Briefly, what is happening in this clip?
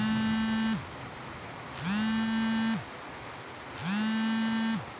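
Steady rain falling, overlaid by a repeating beep.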